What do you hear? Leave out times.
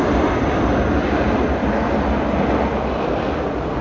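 Jet engines of three fighter jets at high power as they take off together in formation and climb away: a continuous loud rushing jet noise.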